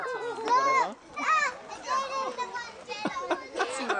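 Young children's excited voices, high squeals and chatter, with a few short clicks near the end.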